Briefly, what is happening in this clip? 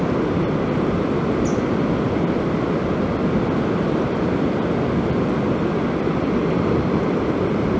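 Steady rushing of a full, fast river.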